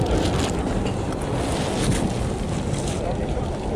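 Wind buffeting the camera's microphone: a steady low rumble, with one brief knock about two seconds in.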